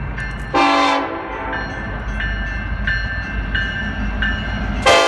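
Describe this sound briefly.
BNSF EMD SD70ACe diesel locomotive sounding its multi-tone air horn in four blasts.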